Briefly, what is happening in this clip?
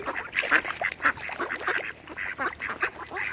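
A flock of mallard ducks quacking close by.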